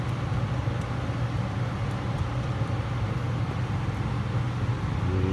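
Steady low mechanical rumble.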